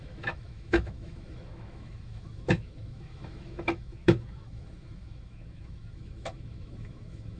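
Rough open-sea water churning against a camera held at the waterline: a steady low rumble with six sharp, irregular knocks in the first seven seconds, the loudest a little past four seconds in.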